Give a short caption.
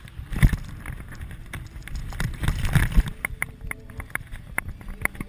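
Downhill mountain bike clattering over a rough dirt trail at speed: a constant rattle of sharp knocks and clicks from the bike, with a few heavier thuds as the wheels hit bumps.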